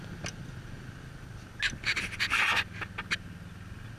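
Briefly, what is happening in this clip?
Dog sled running over a packed snow trail: steady sled and runner noise with a low rumble and a few faint high squeals.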